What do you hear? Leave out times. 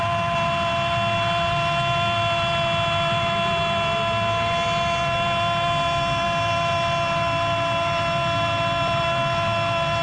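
Spanish-language TV football commentator's goal call.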